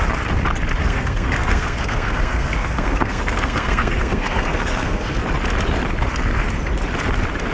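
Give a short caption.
Mountain bike descending a rocky trail at speed: steady wind rush on the microphone over a dense crackle of tyres on rock and the bike rattling.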